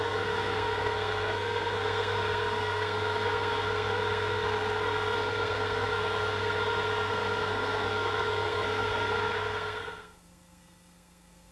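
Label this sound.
traffic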